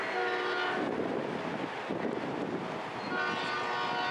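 Air horn of an approaching Florida East Coast freight locomotive, sounding two blasts: a short one at the start and a longer one beginning about three seconds in.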